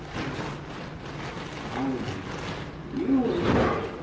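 Wrapping paper rustling and crumpling, with a louder rustle near the end.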